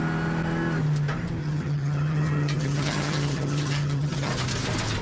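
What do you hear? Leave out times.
Renault Clio Rally5's turbocharged 1.3-litre four-cylinder engine heard from inside the cabin, driven hard on a rally stage: revs climb and drop with each gear change, with stretches held nearly steady.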